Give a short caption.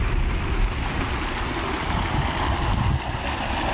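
Wind buffeting a handheld camera's microphone with a gusting low rumble.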